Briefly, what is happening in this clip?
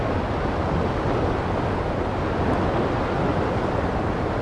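Ocean surf washing onto a sandy beach: a continuous rush of waves that swells and eases.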